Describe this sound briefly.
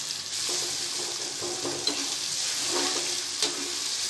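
Hot oil sizzling in a kadai, first with whole spices frying.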